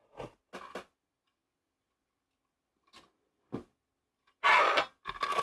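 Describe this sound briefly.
A few scattered clicks and knocks.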